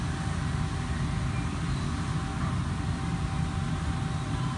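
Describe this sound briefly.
A steady low rumbling hum with a faint constant whine above it. Faint, indistinct voices are heard now and then in the background.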